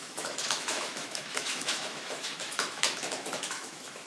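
Irregular light clicking and tapping of laptop keyboards being typed on, several keystrokes a second, over a low room hum.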